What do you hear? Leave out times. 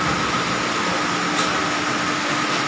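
Steady room background noise: an even hum and hiss with two faint steady tones, one low and one higher, unchanging throughout.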